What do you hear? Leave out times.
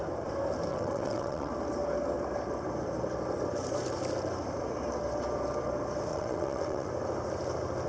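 Catamaran's engine running steadily, a low drone with a held higher hum, over a constant rush of water.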